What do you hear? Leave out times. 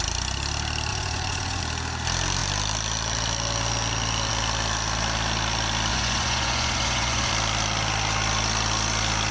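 Massey Ferguson 240 tractor's three-cylinder diesel engine hauling a heavily loaded sugarcane trolley.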